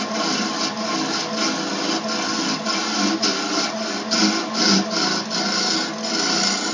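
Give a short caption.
Wood lathe running while a hand-held turning tool cuts into a spinning wooden blank. A steady motor hum sits under the rough scraping of the cutting edge on the wood, which breaks off briefly many times.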